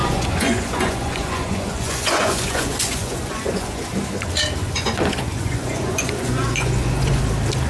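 Scattered clinks and knocks of ceramic bowls and plates on a table, with one short scrape or rustle about two seconds in.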